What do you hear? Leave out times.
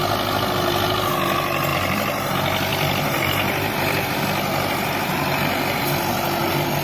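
Farm tractor's diesel engine running steadily under load as it pulls a land leveler.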